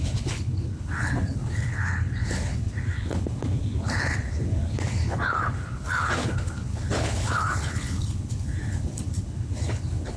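Short bird calls repeating about once a second, some falling in pitch, with a few sharp clicks near the middle.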